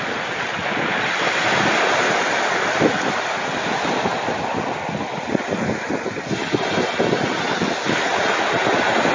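Sea waves breaking and washing over a shingle beach: a steady rush of surf with many small knocks of pebbles, and wind on the microphone.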